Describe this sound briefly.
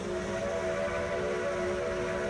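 Steam locomotive's chime whistle blowing long blasts, several notes sounding together as one chord, with short breaks between the blasts.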